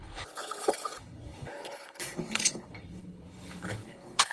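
Hands handling sink drain fittings: rubbing and scraping with a few sharp clicks, the loudest near the end. The sound changes abruptly several times.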